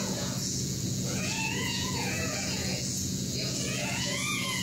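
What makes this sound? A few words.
cat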